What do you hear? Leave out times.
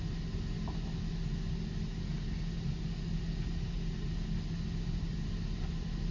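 Steady drone of running machinery: a loud, unbroken low hum with a constant tone, unchanging throughout.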